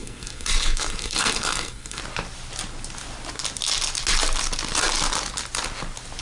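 Foil trading-card pack wrapper being torn open and crinkled by hand, in a few short crackling bursts about half a second in and again around four to five seconds in.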